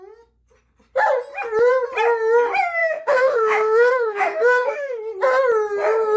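Alaskan malamute and Siberian husky howling together. A howl trails off at the start, and after a pause of about a second comes a run of short, wavering, overlapping howls.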